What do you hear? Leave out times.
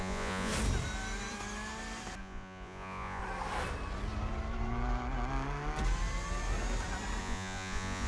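Peugeot 308 TCR race car's turbocharged 1.6-litre four-cylinder engine revving hard on track. The pitch climbs through each gear and drops at every shift, over several passes joined by abrupt cuts.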